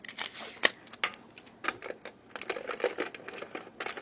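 Clear tape pulled from a small handheld dispenser, torn off and pressed down onto tin foil and a cardboard cereal box. It comes as a run of short clicks, crinkles and rustles, the sharpest about a second in.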